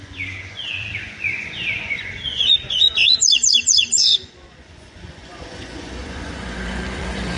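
Double-collared seedeater (coleiro) singing: a series of down-slurred whistles, then a loud, fast, high twittering phrase that stops abruptly about four seconds in. A passing vehicle's noise rises near the end.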